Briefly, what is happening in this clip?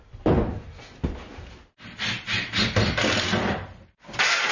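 Wooden boards knocked and handled.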